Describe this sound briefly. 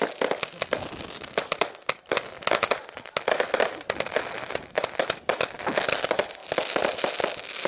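Crackling fireworks: a dense, rapid stream of sharp pops and crackles from bursting sparks, without a break.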